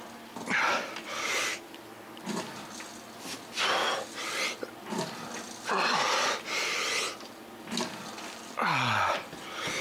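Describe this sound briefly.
A man breathing out hard several times while straining through cable tricep pushdown reps.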